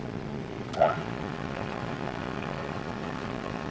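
Vertical milling machine running steadily with its end mill spinning, a low machine hum, with a short click about a second in.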